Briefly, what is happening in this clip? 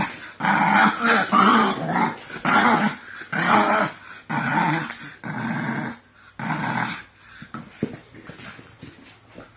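A dog growling in repeated bursts while tugging at a rope toy: play growling in a game of tug-of-war.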